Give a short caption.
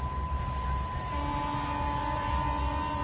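Railway locomotive horn sounding long blasts over a steady low rumble.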